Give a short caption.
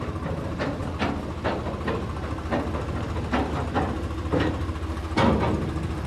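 Tractor diesel engine idling steadily.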